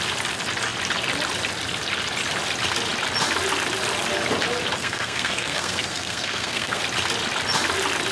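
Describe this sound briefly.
Oil sizzling and crackling steadily in a deep fryer, a continuous hiss dotted with small pops.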